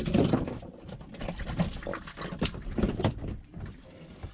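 Irregular knocks and splashing as a freshly caught corvina goes into the boat's fish hatch and the hatch lid is handled, loudest in the first half second.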